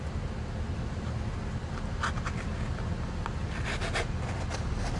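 Steady low rumble, with a few light clicks and taps from hands handling a carton of frozen vegetable broth, about two seconds in and again a little later.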